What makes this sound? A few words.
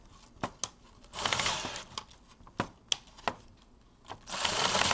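electric drill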